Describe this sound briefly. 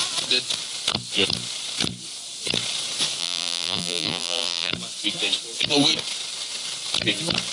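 Paranormal Systems MiniBox Plus ghost box sweeping through AM radio stations.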